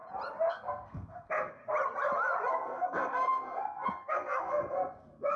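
Samoyed puppies yipping and whining, many short high calls overlapping in quick bouts.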